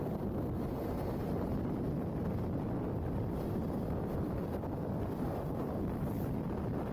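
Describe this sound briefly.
Steady wind noise buffeting the microphone of a moving open vehicle, with road and engine noise underneath.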